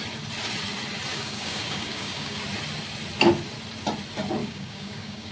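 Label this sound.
frying pan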